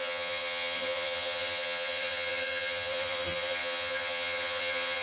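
Dremel rotary tool running steadily with a constant whine, its burr grinding into soft pine wood.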